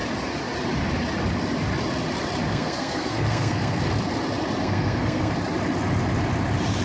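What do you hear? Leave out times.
Alco diesel locomotive 4490 pulling out under power, its engine rumble growing steadily louder as it approaches and passes, with the wheels of the following carriages rolling over the track.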